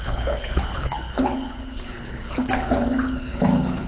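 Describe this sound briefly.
Water sloshing and splashing as cavers wade through deep water in a flooded cave passage, with uneven gurgles and surges close to the microphone.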